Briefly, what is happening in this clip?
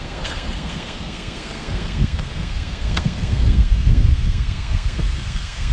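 Wind buffeting the microphone: a low, gusty rumble that grows louder over time.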